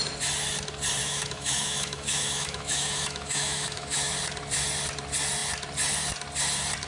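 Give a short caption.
Semi-automatic capsule filling machine running.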